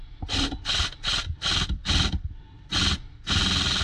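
Airsoft electric gun (AEG) firing: a quick string of short bursts, then two longer bursts near the end.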